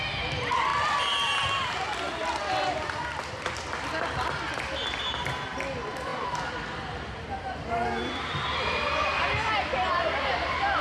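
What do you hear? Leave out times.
Indoor volleyball rally on a hardwood gym court: sharp ball strikes and sneakers on the court, under spectators shouting and cheering in several bursts.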